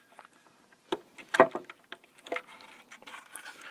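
Hands working a rubber grommet into a hole in a plastic battery-case lid: a few sharp clicks and knocks of plastic, with light scraping and rubbing between them.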